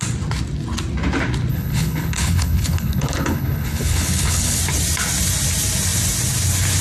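Scissors snipping and crinkling a black plastic parcel wrapping, with scattered sharp clicks and crackles. A sharp clack comes a little after halfway, and a steady hiss sets in about halfway through.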